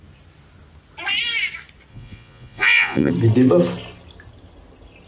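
Two cat meows: a short, wavering one about a second in, then a louder one about two and a half seconds in that falls in pitch and trails off into lower sounds.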